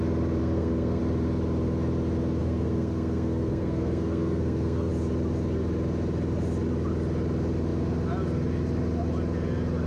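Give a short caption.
Single-engine Van's RV light aircraft's piston engine and propeller droning steadily in the cockpit at a constant power setting.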